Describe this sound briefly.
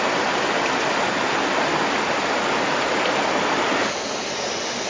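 Fast mountain stream rushing over rocks in white-water rapids.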